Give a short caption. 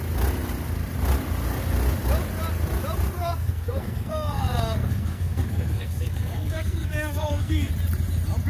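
ATV engines running steadily in deep mud.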